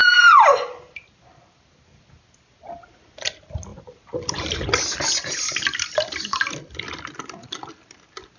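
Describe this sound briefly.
Light splashing and dripping as a rubber toy shark is moved through water in a basin.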